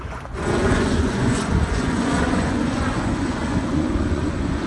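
Helicopter flying overhead: a steady engine and rotor noise that comes in about half a second in, with a thin high whine over it.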